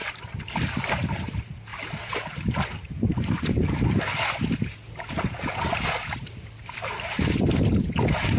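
Wind buffeting the microphone in uneven gusts, heavier near the end, over a light rustle of bare feet moving through wet grass.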